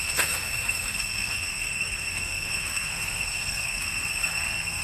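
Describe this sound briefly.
Steady, high-pitched insect drone holding one pitch, over a low rumble.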